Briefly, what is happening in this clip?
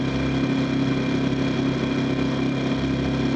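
A small engine running steadily at one speed: a constant low drone that never changes in pitch.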